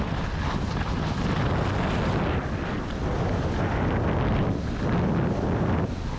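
Wind buffeting the microphone of a skier's body-worn camera while skiing downhill, a loud low rumble, with the hiss of skis sliding over packed snow swelling and fading every second or two.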